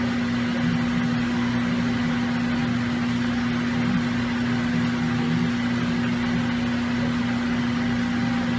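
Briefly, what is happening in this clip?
A steady low hum over faint hiss, unchanging throughout.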